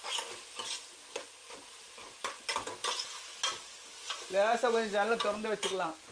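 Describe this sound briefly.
Onions frying in oil and ghee in a pot, sizzling steadily, with a spoon clicking and scraping against the pot as they are stirred.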